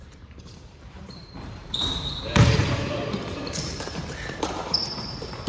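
Basketball game on an indoor court: a ball thumps loudly on the floor about two and a half seconds in, among short high squeaks on the court floor and distant voices.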